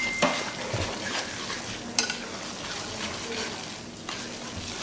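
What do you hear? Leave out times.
Wire whisk stirring mascarpone into custard in a metal pot: a faint scraping swish with a few sharper clicks of the whisk against the pot.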